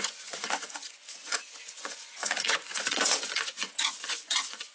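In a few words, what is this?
ticking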